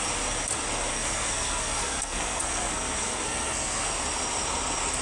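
Heavy diesel tow truck engines running steadily, an even low rumble with a couple of faint clicks.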